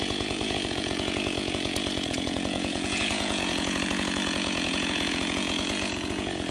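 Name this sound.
chainsaw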